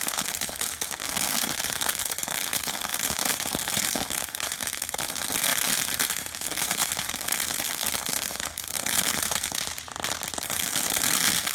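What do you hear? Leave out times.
Consumer ground fountain fireworks spraying sparks.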